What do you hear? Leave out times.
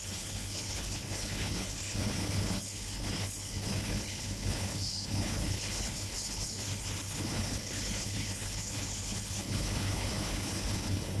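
Belt-driven abrasive grinding wheel running with a steady hum while a knife handle is pressed against it, a rasping hiss of grinding over the motor.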